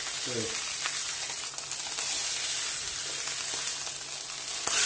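Pieces of little tunny sizzling in a hot grill pan as they are turned over with a utensil, with a few light clicks. The sizzle grows suddenly louder near the end.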